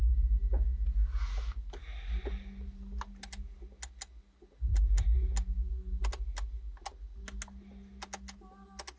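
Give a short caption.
Car door and cabin handling.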